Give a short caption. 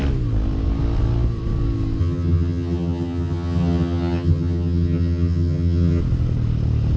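Motorcycle engine heard from on board while riding, its pitch rising and falling over and over as the rider rolls the throttle on and off and changes speed through the lanes, over a steady low rumble.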